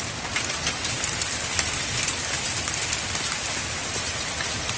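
Rain falling steadily on a dirt street: a dense, even hiss with scattered drop taps.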